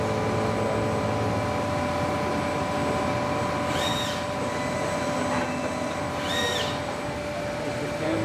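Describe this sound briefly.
WFL mill-turn machining centre running while milling the teeth of a helical gear: a steady machine hum with motor tones that start and stop as the axes move, and three short high chirps.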